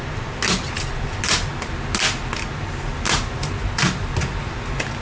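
Rigid plastic card holders clacking against one another as a stack of sports cards is flipped through by hand. There are five sharp clicks at uneven intervals, with a few fainter ticks between them.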